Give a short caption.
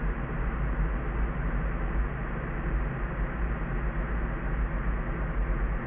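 Steady layered sleep noise: a soft, muffled hiss over a heavy deep rumble.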